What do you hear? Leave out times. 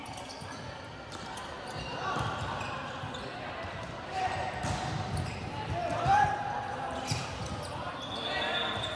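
Indoor volleyball rally: the ball is struck again and again, with sharp knocks, while sneakers squeak briefly on the court floor several times and players shout, all echoing in a large sports hall.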